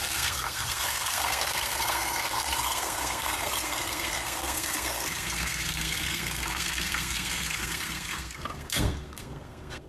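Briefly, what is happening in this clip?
Kitchen tap running into a pot of peeled potatoes, the water splashing as they are rinsed.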